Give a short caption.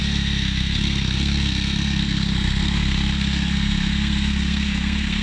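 Kawasaki Z750R's 748 cc inline-four idling steadily through an aftermarket slip-on silencer.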